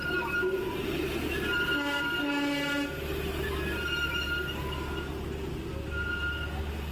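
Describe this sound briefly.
Vehicle horns sounding in a series of toots.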